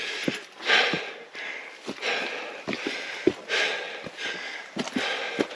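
A hiker's heavy, hard breathing while climbing a steep rocky slope, the breaths coming in repeated swells, with scattered short footsteps and scuffs on rock. He is out of breath from the climb.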